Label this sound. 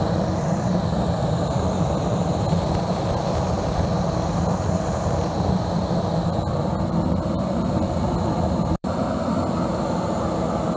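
burner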